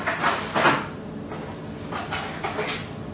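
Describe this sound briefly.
Brief handling noises off to the side, rustling and shuffling of craft supplies being moved.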